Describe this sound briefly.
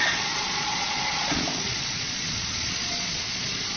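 Csepel MC 1250 CNC horizontal machining centre running through an automatic tool change.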